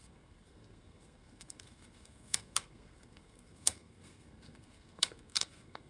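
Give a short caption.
About half a dozen sharp, light clicks from metal precision tweezers picking up and pressing down planner stickers on paper.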